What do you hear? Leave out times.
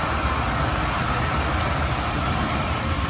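HO scale model container train running past on the track: a steady rumble of the cars' wheels rolling over the rails.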